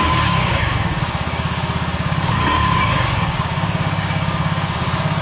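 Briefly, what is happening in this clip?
Yamaha FZS V3's 149cc air-cooled single-cylinder four-stroke engine heard at the exhaust.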